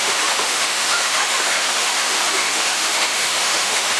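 Hail and heavy rain falling in a storm: a loud, steady hiss of stones and drops striking hard surfaces.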